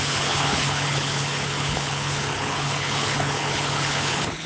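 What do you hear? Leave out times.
Small motorboat's engine running steadily under way, with water rushing and splashing along the hull and wind on the microphone.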